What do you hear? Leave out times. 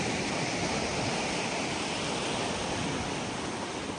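Sea surf breaking and washing over the shallows, a steady rush that swells and fades in slow surges.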